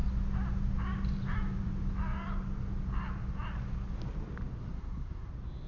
bourscheid, church, bells
At the church. The 10 o clock bells.
Bourscheid, Kirche, Glocken
Bei der Kirche. Die 10:00 Uhr-Glocken.
Bourscheid, église, cloches
À l’église. Le carillon de 10h00.
Project - Klangraum Our - topographic field recordings, sound objects and social ambiences
3 August 2011, 15:32